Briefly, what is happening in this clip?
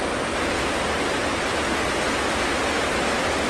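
Heavy tropical downpour: rain pouring down steadily in a loud, even hiss.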